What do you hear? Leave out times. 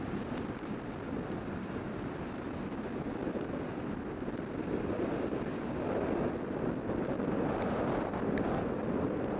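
Wind buffeting the microphone of a camera moving at speed along a road: a loud, steady rushing that swells and eases, with a few faint ticks.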